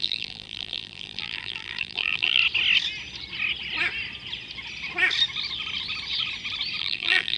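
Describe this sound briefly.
A dense chorus of many birds chirping and calling without a break, with frequent louder individual calls standing out over the din.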